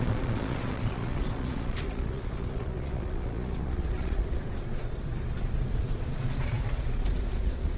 新烏日車站, 烏日區三和里 - At the station platform
At the station platform, Birds call, Station Message Broadcast, The train arrives